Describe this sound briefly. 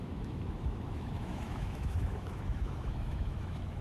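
Wind buffeting the microphone: a steady, uneven low rumble with a light hiss above it.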